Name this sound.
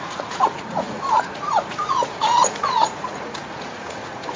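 puppy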